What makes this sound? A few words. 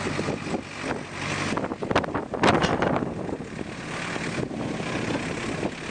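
backhoe engine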